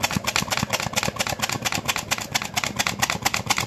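Flour being sifted into cake batter: a fast, even run of ticks, about ten a second, from the sifter, cutting off suddenly near the end.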